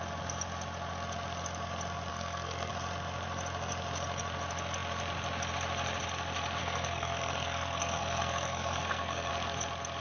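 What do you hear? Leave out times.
Tractor diesel engine running steadily under load while driving a rotavator that churns through field soil, with a steady whine over the engine's low hum.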